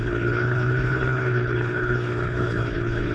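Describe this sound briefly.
A three-wheeler ATC's engine heard on board at race pace on a dirt flat track. It is held at high revs.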